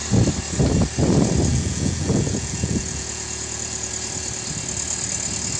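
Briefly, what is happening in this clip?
The lifting crane's motor runs with a steady hum as the boat's engine hangs from its chains.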